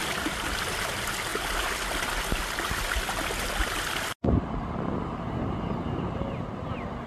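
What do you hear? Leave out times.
Shallow floodwater running fast along a sidewalk, a steady rushing of water.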